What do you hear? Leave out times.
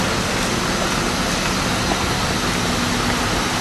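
Steady noise with the low hum of an idling motor vehicle engine under it.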